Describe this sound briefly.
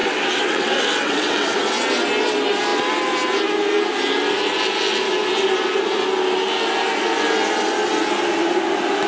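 Engines of several small open-wheel dirt-track race cars running at high revs, several pitches overlapping and wavering up and down as the cars go round the oval.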